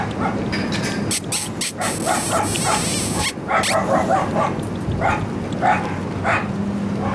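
A six-week-old Shiba Inu puppy giving short, high yips and whimpers several times. A few clicks and a brief rustle come about one and a half seconds in.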